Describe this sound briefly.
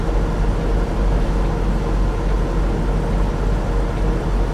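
Semi-truck's diesel engine idling steadily, heard from inside the cab, with a strong low rumble and a constant hum.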